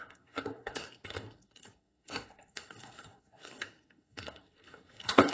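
Stainless steel measuring cups clinking and tapping against each other and the steel mixing bowl, an irregular series of small knocks with a louder clank near the end.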